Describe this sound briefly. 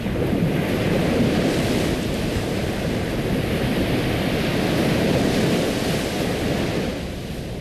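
Ocean surf: waves washing in and drawing back.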